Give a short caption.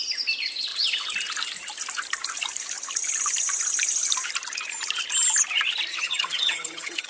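Water pouring from a thin hose into a small model pond, with birds chirping throughout.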